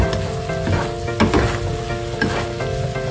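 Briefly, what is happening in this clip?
Squid and petai beans sizzling in a stone-coated wok as a spatula stirs them, with a little sauce cooking down.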